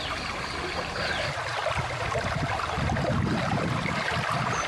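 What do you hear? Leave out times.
Shallow stream running over rocks in a steady rush.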